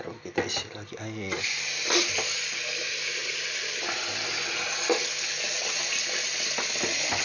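Kitchen tap water running steadily into a rice-cooker pot of rinsed rice, filling it with water. It starts about one and a half seconds in, after a few knocks and clatter as the pot is handled against the sink, and there are a couple more single knocks while it runs.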